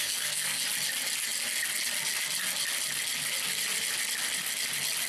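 Ice rattling hard inside a Boston cocktail shaker as a drink is shaken vigorously, a dense, continuous clatter.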